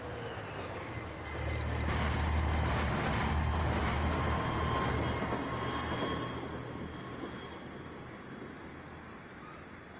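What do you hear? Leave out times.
A vehicle passing unseen.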